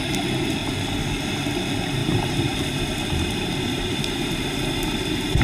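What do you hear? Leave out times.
Scuba diver breathing through a regulator, heard underwater.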